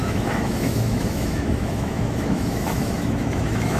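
Stationary KRL 205-series electric commuter train standing at a platform with its doors open, its running equipment giving a steady low hum and rumble.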